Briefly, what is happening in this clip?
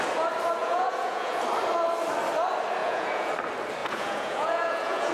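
Several voices calling out around a kickboxing ring, echoing in a large sports hall, with a few dull thuds of gloved punches and kicks landing.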